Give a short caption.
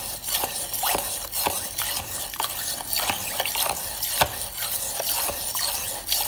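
A table knife stirring salt into hot water in a plastic jug: quick, irregular scraping and clinking strokes as the blade drags through salt that has not yet dissolved.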